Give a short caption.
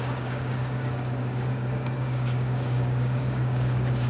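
Steady low machine drone, like an idling engine, with a few light metal clicks from the rescue strut gear being set.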